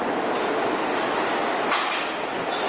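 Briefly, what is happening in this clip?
New York City subway train running into and through an underground station.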